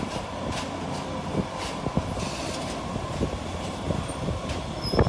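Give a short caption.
Two-car Muni Breda light-rail train passing close by on street track: a steady rumble with many sharp clicks of the wheels over the rails.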